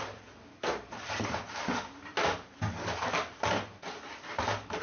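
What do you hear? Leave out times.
Cardboard firecracker boxes being shuffled and knocked about inside a large cardboard carton as someone rummages in it.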